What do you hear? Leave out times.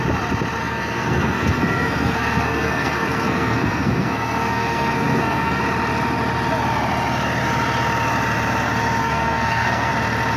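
Tractor-driven stationary wheat thresher running steadily while threshing, the tractor engine and thresher drum making a constant drone with a thin steady whine over it.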